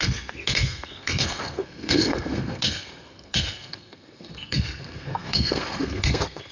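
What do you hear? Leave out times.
Hammer striking a steel chisel held against stone to split a rock slab.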